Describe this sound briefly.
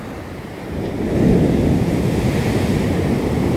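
Ocean surf on a sandy beach.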